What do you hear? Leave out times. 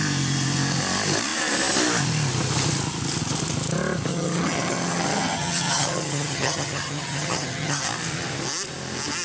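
Several motocross bikes racing, their engines revving up and dropping back again and again. The engine pitch rises and falls repeatedly.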